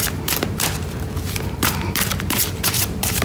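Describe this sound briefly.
A deck of Romance Angels oracle cards being shuffled by hand.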